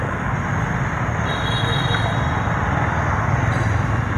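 Steady outdoor background noise: a low, fluttering rumble with a hiss over it. A faint high tone comes in briefly about a second in.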